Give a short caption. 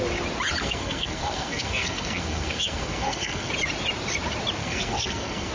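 A nest of young cormorants calling: many short, high chirping calls overlapping.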